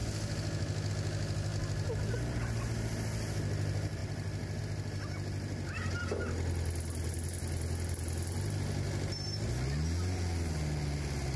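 Diesel engine of a pick-and-carry hydraulic crane running steadily under hoisting, revving up briefly and dropping back about ten seconds in.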